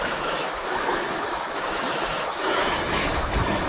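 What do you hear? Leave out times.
Steady rush of a flowing river's current over shallow, rippled water, an even wash of noise.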